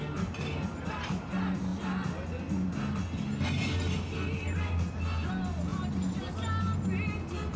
Northwest Berkeley, Berkeley, CA, USA - glass recycling center, Berkeley, 11/07/2012
beer bottle recycling worth $11.43